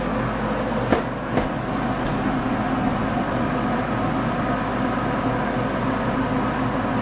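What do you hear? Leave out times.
Haier window air conditioner, boxed into a sheet-metal duct plenum, running steadily: an even compressor and fan hum with a rush of air.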